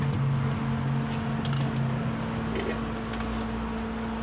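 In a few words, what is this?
impact wrench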